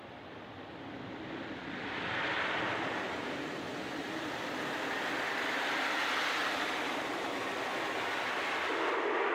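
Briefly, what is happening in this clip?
Kärcher automatic car wash heard from inside the car's cabin: water spraying against the glass and body while the wash machinery runs.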